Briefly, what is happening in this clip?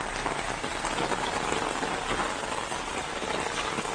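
Steady rain falling, a continuous hiss of rain with many small drop ticks throughout.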